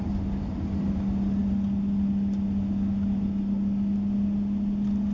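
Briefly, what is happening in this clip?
Cabin noise of a Boeing 777-300ER rolling out on the runway after touchdown, spoilers raised.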